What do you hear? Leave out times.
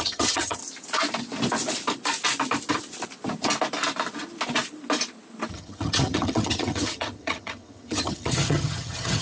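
Scattered light taps, clicks and knocks of objects being handled and set down.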